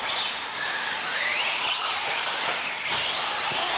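Electric motors of radio-controlled 4WD off-road buggies whining on the track, several pitches overlapping and sliding up and down as the cars speed up and slow down.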